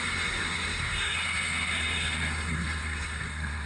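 Grob light aircraft's piston engine and propeller running steadily, heard from inside the cockpit under aerobatic manoeuvring. A high steady tone sounds briefly, from about a second in for about a second and a half.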